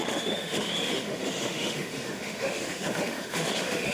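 R/C monster trucks racing over a dirt track: a wavering, gliding motor and gear whine over tyre and dirt noise, with a few short knocks.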